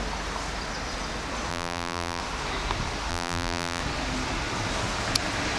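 Steady city street noise, a hum of traffic on the pavement, with a single sharp click about five and a half seconds in.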